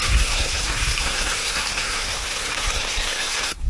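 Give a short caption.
Spring water running steadily into a wooden trough.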